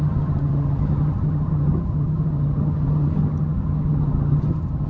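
BMW M440i's turbocharged inline-six with an AC Schnitzer exhaust and its tyres, heard inside the closed cabin at motorway speed as a steady low drone.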